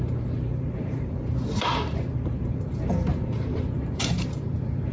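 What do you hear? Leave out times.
Chef's knife slicing strawberries lengthwise.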